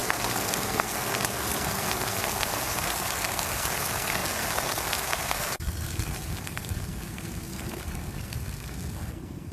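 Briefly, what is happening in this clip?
Steak frying in hot fat in a pan.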